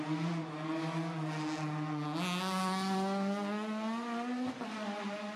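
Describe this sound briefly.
Renault Twingo rally car's four-cylinder engine running at high revs as it takes a corner. Its note holds steady, dipping and recovering early on.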